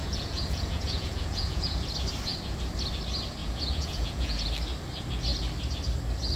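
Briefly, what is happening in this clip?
Small birds chirping over a steady low rumble.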